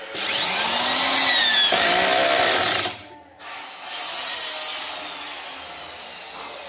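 Cordless drill-driver driving a screw through a steel drawer slide into the cabinet side: a run of about three seconds with the motor whine rising and falling, then a shorter second run a second later.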